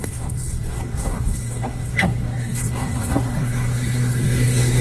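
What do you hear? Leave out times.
Footsteps crunching and rustling through dry grass.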